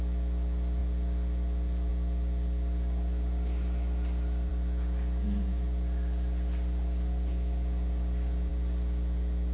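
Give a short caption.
Steady electrical mains hum with a stack of overtones, unchanging throughout, with a few faint brief sounds in the room now and then.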